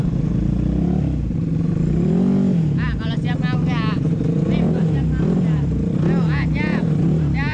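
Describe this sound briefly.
Ported standard-engine Vespa Matic scooters idling and being revved in quick repeated throttle blips.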